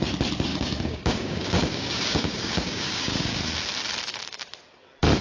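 Aerial fireworks going off: a rapid run of sharp bangs and crackling from bursting shells, with a louder burst about half a second in. The crackle fades to a brief lull, then another sudden loud bang comes near the end.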